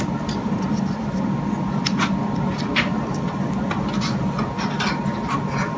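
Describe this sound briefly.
Scattered light clicks and rustles of a wiring harness and its plastic connectors being handled, over a steady low hum.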